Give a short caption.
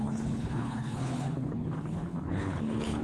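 Engines of several Mazda wreck-race cars running and revving as they race round a dirt track, their pitch rising and falling.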